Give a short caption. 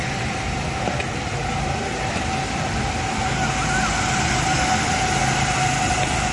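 Go-kart engines, 9 hp four-stroke Honda motors, running together in a steady drone as a group of karts drives past.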